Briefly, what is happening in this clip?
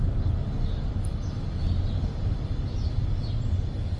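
Steady low rumble of background noise.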